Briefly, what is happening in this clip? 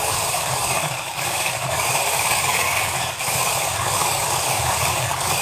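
Electric hand mixer running steadily, its beaters whirring through banana cake batter in a bowl.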